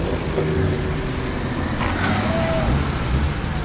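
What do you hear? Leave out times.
BMW performance car engine running with a low rumble.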